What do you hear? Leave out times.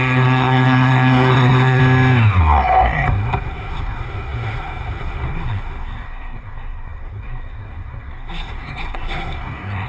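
Electric motor and propeller of a ParkZone Radian RC glider running with a steady whine.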